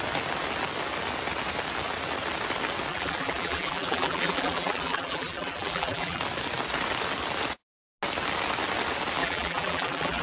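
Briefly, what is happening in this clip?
Heavy rain pouring down on water and foliage, a steady unbroken hiss.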